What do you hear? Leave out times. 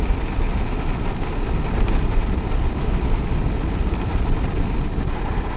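Traxxas X-Maxx RC monster truck driving on a gravel track, heard from a camera mounted on the truck: a steady low rumble of the tyres and chassis on gravel, with the faint whine of its brushless electric motor rising and falling.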